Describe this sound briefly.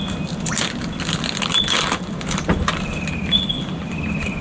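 Plastic cooking bag crinkling and rustling as cooked fish is tipped out of it with chopsticks, with light clicks against a plate.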